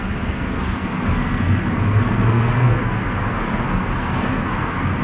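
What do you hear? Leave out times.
Outdoor town ambience.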